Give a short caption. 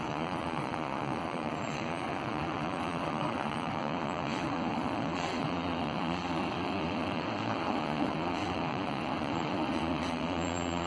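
Steady city road traffic noise as a battery-electric bus drives past close by.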